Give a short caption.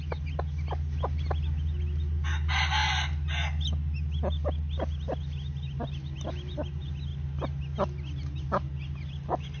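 Hmong hen clucking softly and repeatedly with her chicks peeping around her. Louder calls, including rooster crowing, come in several times, over a steady low hum.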